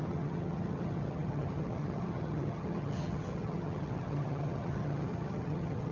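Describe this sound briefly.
Scania N230UD Enviro400 double-decker bus's five-cylinder 9-litre diesel engine running at a steady speed, a constant low drone heard from inside the upper deck.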